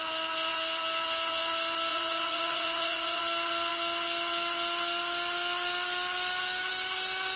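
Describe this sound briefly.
Small acrylic Tesla turbine spinning at high speed, driven through its inlet tube: a high, steady whine with overtones over a hiss.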